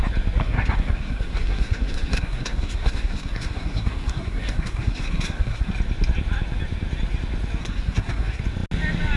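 Busy city street ambience: a low traffic rumble, voices of passing people, and many small clicks and taps of footsteps on pavement. Voices come up more clearly near the end.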